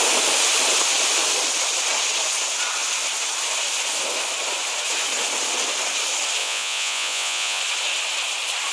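Heavy rain pouring down steadily: a dense, even downpour with no let-up.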